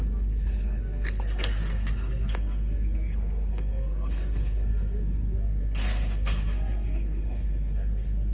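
Indistinct voices of people around an athletics track over a steady low rumble, with a few sharp clicks and a louder rush of noise about five and a half seconds in.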